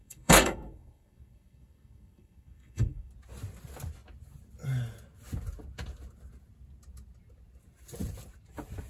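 Knocks and clunks from a heavy metal lathe being shifted inside a van: one sharp loud knock about half a second in, another a few seconds later, scattered clanks and creaks in between, and a further knock near the end.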